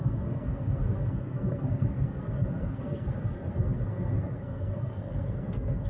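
Steady road noise and engine rumble inside a moving car's cabin, with tyres running on wet pavement.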